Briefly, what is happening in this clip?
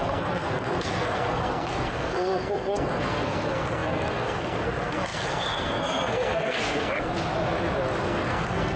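Table tennis balls ticking off bats and tables in a large, echoing hall, over a steady babble of many voices.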